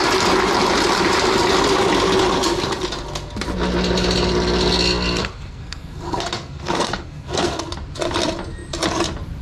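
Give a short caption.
Belt-driven electric meat grinder running loudly while grinding raw chicken.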